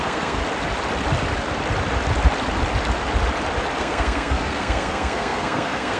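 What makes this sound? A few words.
stream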